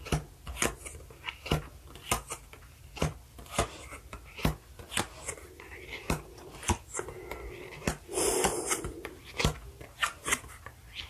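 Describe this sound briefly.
Playing-style cards being handled over a tabletop.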